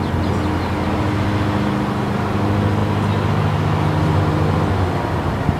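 Steady low hum of an engine running at a constant speed, which fades out about five seconds in.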